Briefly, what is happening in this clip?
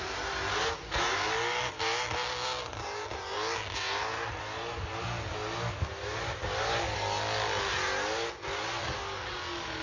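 Supercharged burnout car's engine held at high revs through a burnout, the engine note wavering up and down constantly as the rear tyres spin and squeal against the pad.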